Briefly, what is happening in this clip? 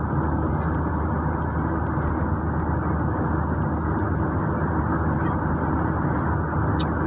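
A car driving at steady speed, heard from inside the cabin: a steady drone of engine and road noise.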